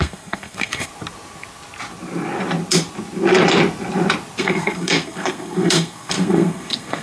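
Wooden toy trains pushed by hand along wooden track. A few light clicks come first, then from about two seconds in the wooden wheels roll in several short pushes, with sharp clacks as the cars knock together.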